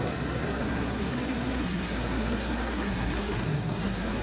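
Snowmobile engine running under way. It eases off about one and a half seconds in and picks up speed again toward the end.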